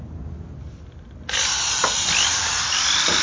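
Hitachi 100 V, 530 W corded hammer drill switched on about a second in, its motor starting abruptly and then running steadily, spinning free with no load.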